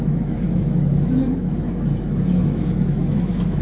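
Steady low background rumble and hum, with a few faint light clicks near the end.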